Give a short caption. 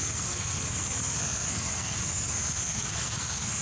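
Steady outdoor background noise.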